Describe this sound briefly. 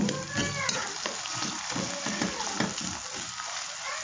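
Chopped garlic, onion and tomato sizzling in oil in a frying pan while a metal spoon stirs them, scraping and clinking against the pan now and then. This is the sauté base cooking down until the tomato softens.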